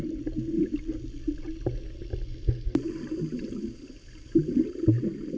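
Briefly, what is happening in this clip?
Muffled water sound picked up by a camera held underwater: water sloshing and churning around the camera, with irregular short swishes as a snorkeler swims and kicks.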